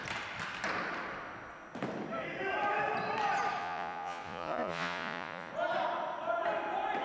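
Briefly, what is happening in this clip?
Ball hockey play on a gym's hardwood floor: frequent sharp clacks of sticks and the plastic ball hitting the floor and walls, with players' voices calling out, all echoing in the large hall.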